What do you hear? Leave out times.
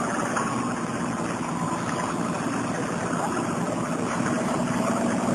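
Toyota Land Cruiser 40-series engine running steadily at low revs as the truck crawls up a sandy slope.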